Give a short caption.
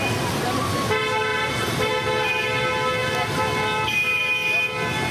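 Busy street traffic of motor scooters and cars running past steadily, with horns honking.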